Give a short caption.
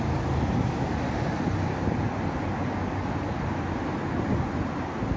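City road traffic: cars passing on a busy avenue.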